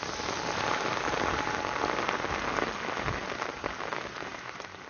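Heavy rain falling on a paved road and puddles: a steady, even hiss that fades in over the first second.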